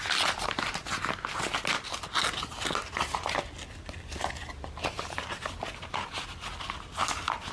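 A taped orange paper envelope being torn open by hand: irregular ripping and crinkling of paper and tape, busiest in the first half.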